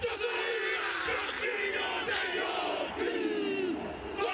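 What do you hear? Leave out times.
A group of voices chanting and calling out together, loud and continuous, with many voices overlapping.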